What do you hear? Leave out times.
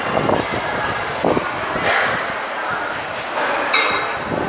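A few dull thuds and knocks over faint voices and hall noise.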